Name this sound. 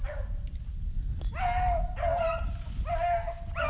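dog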